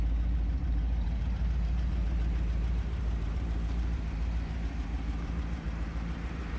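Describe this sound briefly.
Rover V8 engine of a hot-rod truck idling steadily.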